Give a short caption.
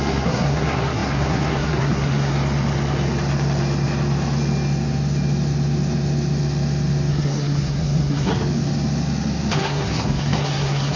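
Yanmar V1075A compact excavator's four-cylinder diesel engine running steadily while the boom and bucket are worked.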